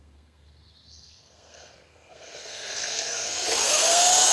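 Power drill driving a screw into a wooden frame: the motor spins up about two seconds in, its whine rising in pitch and holding at full speed near the end.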